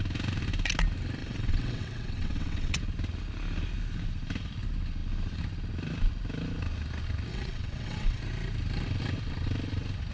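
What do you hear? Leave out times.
Dirt bike engine running under way on a rough trail, the pitch rising and falling with the throttle. Several sharp knocks and rattles as it goes over bumps.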